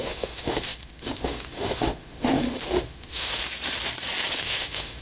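Plastic bubble wrap crinkling and rustling in irregular bursts as wrapped parts are handled and pulled out of it, loudest near the end.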